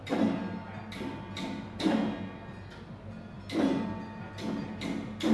大仁街, Tamsui District - Traditional festival
Traditional festival parade
Zoom H2n Spatial audio
Tamsui District, New Taipei City, Taiwan